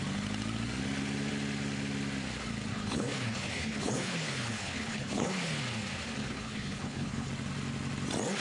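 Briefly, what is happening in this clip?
Honda X-4's inline-four, breathing through Keihin FCR 41 mm carburettors and an r's gear Wyvern exhaust, idling with several quick throttle blips that rise and fall sharply in pitch.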